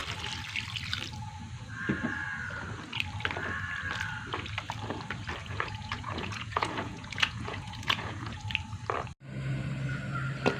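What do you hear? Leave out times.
Raw chicken pieces handled and cut with a knife in a plastic bowl, with scattered clicks and knocks.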